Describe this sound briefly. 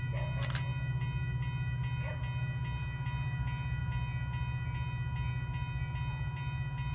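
Metra commuter train approaching in the distance.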